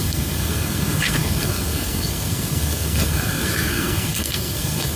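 A few faint clicks and taps of a small carburettor being handled and a part worked loose, over quiet room tone. The sharpest click comes about a second in.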